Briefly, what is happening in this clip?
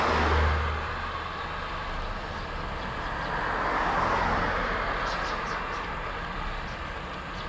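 Road noise heard from a moving bicycle: wind rumbling on an action camera's microphone.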